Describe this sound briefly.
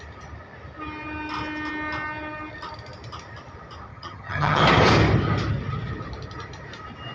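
Hopper wagons of a loaded coal goods train rolling slowly past, with light clanks and clicks from the wheels and couplings.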